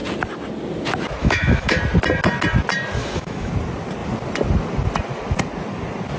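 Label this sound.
knocks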